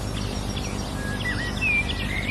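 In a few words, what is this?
bird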